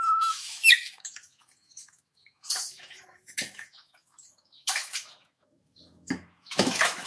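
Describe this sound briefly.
Water splashing and sloshing in a shallow tub as a baby monkey paddles through it, in short irregular splashes, with a couple of brief high squeaks.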